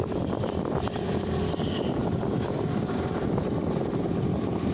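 Small boat's engine running steadily under way, a constant low drone, with wind on the microphone.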